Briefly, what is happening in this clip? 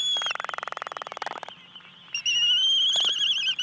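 Laysan albatrosses in courtship display.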